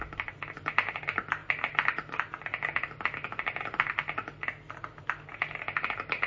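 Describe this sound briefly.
Continuous fast typing on a Meletrix Zoom 75 mechanical keyboard fitted with WS Morandi linear switches.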